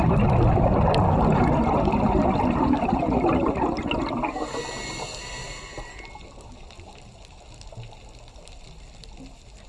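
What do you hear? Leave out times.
Scuba diver's breathing through a regulator underwater.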